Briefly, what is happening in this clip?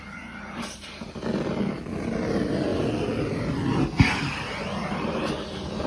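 Carpet-extraction stair tool and vacuum hose spraying and sucking water from carpeted stairs: a steady rushing hiss of suction that shifts in pitch as the tool moves, dropping away briefly a few times when it lifts off the carpet.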